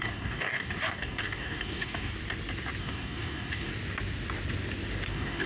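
Thin metal wire scraping and clicking against a wire-mesh cage trap: a cluster of rattling clicks about half a second in, then a few single sharp ticks, over a steady low rumble.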